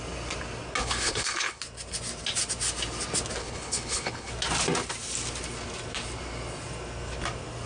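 Metal spatula scraping and clicking against a floured countertop as its blade is slid under cut-out cookie dough to lift the cookies: short, irregular scrapes and taps, the loudest a little past halfway.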